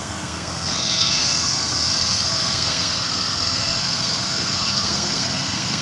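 Toyota forklift's engine running, with a faint beep repeating about every second. About half a second in, a loud steady high hiss joins it.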